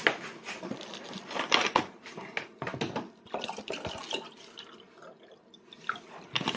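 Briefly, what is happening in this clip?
A toddler eating crusty bread: wet chewing and mouth smacks with irregular soft clicks, a few of them louder, and the odd light knock of tableware.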